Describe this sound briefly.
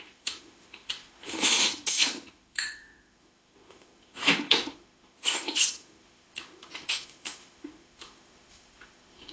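Close-miked eating sounds from catfish head in pepper soup eaten by hand: irregular wet smacks, sucking and chewing clicks as the fish pieces and bones are sucked clean, with a few louder bursts of smacking.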